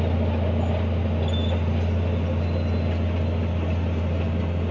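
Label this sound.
earthmoving machine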